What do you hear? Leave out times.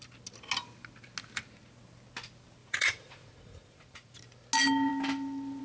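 Light clicks and handling knocks on a workbench.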